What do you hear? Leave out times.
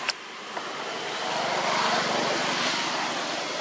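A motor vehicle passing.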